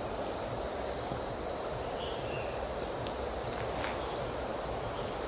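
Insects trilling in a steady, unbroken drone at one high pitch, over a low background hiss.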